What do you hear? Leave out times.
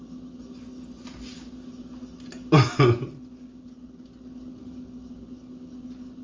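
A steady low hum.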